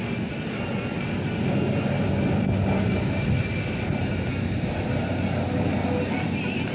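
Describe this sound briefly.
Turboprop airliner flying overhead, its engines and propellers making a steady drone.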